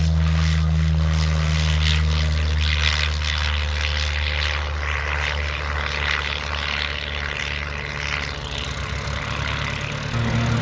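Pitts aerobatic biplane's piston engine and propeller running at full power as it lifts off the runway and climbs away. The steady drone slowly fades as the plane draws off.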